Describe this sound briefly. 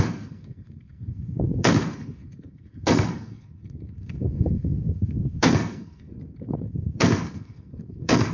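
Diamondback AR pistol fired semi-automatically: about two dozen single shots, each with a short ringing tail.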